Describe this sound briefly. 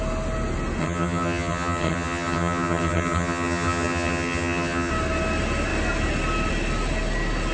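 Steady turbine whine and rumble of jet airliners standing on the apron.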